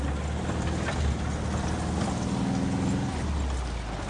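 Old 4x4 utility vehicle's engine running under way on a dirt track, heard from inside the cab as a steady low rumble. Its note firms up for a second or so past the middle.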